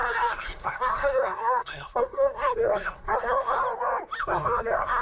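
Red Doberman Pinscher puppy barking loud, a rapid, almost unbroken string of high barks that slide up and down in pitch into whines, as it strains on the leash at a chihuahua.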